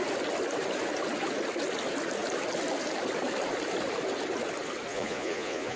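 Shallow river riffle running fast over rocks: a steady rush of moving water.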